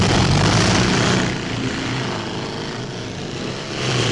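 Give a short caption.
Motorcycle engines revving hard as the bikes ride off-road, their pitch rising and falling.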